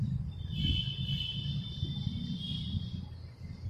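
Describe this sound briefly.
Background ambience: a steady low rumble.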